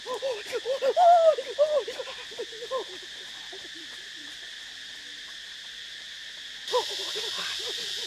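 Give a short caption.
Forest ambience.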